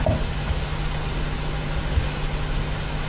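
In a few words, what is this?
computer mouse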